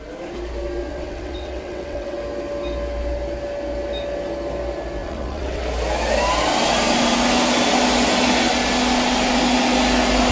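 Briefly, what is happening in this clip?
Silvercrest robot vacuum cleaner running.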